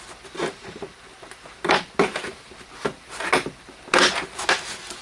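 Hard plastic knocking and clicking as a PVC 90-degree elbow is worked into a hole-sawed opening in a plastic 5-gallon bucket: several separate sharp knocks, the loudest about four seconds in.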